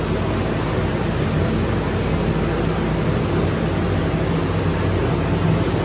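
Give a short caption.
Steady fan noise, an even hiss with a low hum underneath, with no knocks or clanks.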